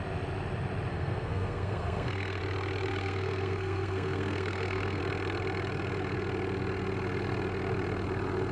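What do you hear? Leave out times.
Light helicopter hovering.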